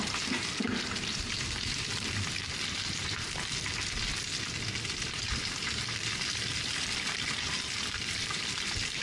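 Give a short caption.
Chunks of fish shallow-frying in oil in a pan, their skin browning golden.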